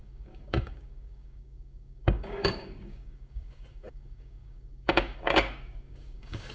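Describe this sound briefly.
A few separate knocks and clatters of objects being handled, some in quick pairs, with a faint low hum between them.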